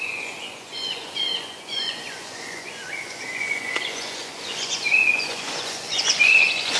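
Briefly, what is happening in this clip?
Woodland songbirds singing.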